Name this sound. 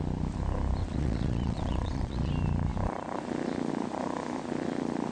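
cat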